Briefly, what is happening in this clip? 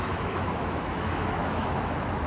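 Twin-engine jet airliner climbing out after takeoff: a steady roar from its engines.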